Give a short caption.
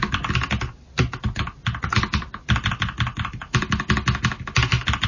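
Fast, continuous typing on a NuPhy Halo75 mechanical keyboard.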